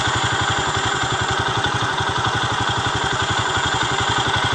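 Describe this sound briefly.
Motorcycle engine running steadily while riding along a road, its firing pulses even and unbroken.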